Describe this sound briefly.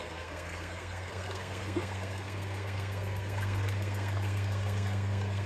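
Shallow river water flowing steadily over the riverbed, an even rushing sound.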